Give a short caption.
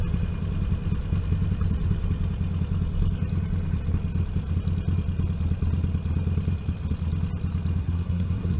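Motorcycle engine running at low speed, picked up by an intercom microphone inside the rider's crash helmet.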